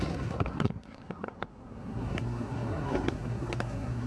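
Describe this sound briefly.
Air conditioner condensing unit running.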